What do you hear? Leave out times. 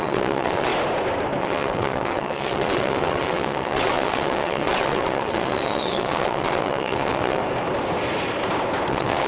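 Fireworks going off without pause: a dense, loud crackle of bangs and firecrackers, with whistling rockets whose whistle falls in pitch a few times.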